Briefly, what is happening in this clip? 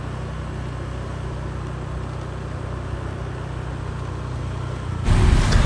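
A faint, steady low rumble with nothing else standing out.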